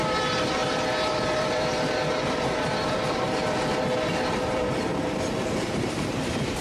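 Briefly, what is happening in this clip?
A diesel passenger train passing close by, its wheels clattering on the rail joints under a low rumble, while the train's horn sounds three long blasts.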